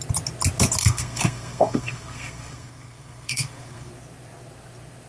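A password being typed on a computer keyboard: a quick run of key clicks over about two seconds. A single click follows about three and a half seconds in as the Install Software button is pressed.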